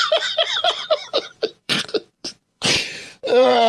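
A man laughing in a quick run of short, high-pitched bursts, about four a second. Then a drawn-out, groan-like vocal sound begins about three and a half seconds in.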